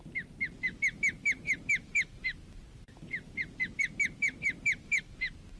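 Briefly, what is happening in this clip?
Osprey calling.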